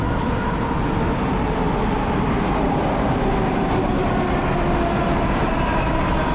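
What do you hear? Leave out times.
TTC T1 subway trains in an underground station.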